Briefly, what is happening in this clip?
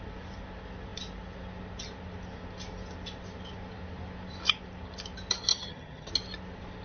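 Light clicks of cutlery against a dish during a meal.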